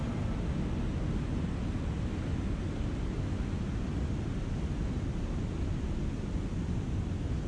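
Steady rushing of water spilling over a low weir and running fast down a creek.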